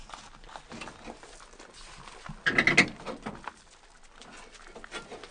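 Rustling, clicks and light knocks of interior parts being handled inside a Corvair's cabin, with one short, loud squeal-like scrape about two and a half seconds in.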